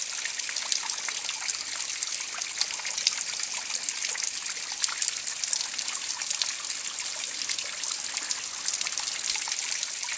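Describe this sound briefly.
Water-fed copper lily leaves of a garden water feature trickling and dripping onto pebbles and paving stones. The sound is a steady patter of many small drops.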